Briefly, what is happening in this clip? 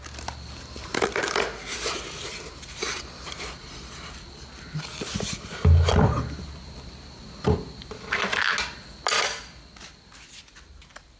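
Irregular clicks, knocks and scrapes of a dirt-caked compression driver's metal housing and magnet assembly being handled and taken apart on a wooden table, with a few louder knocks.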